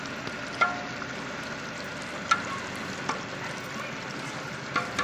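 Fish pieces sizzling in a large metal pot while a metal ladle stirs them. The ladle knocks and scrapes against the side of the pot a handful of times.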